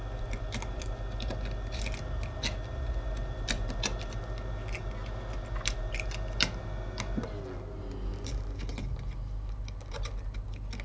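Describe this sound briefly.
Small scattered clicks and taps of metal tweezers and fingers working on an opened iPhone 6 logic board on a silicone bench mat, including a connector being pressed.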